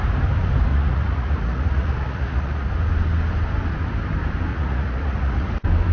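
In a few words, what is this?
street ambience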